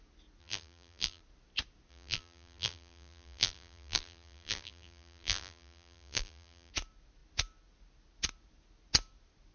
A cigarette lighter failing to ignite